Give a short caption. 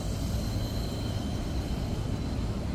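Large waterfall and gorge rapids in heavy flow, giving a steady, deep rush of falling water.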